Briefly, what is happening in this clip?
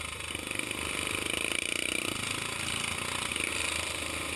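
Vintage motocross motorcycle engine at racing speed, heard from on board.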